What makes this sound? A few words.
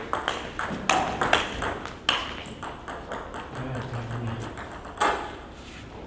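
table tennis ball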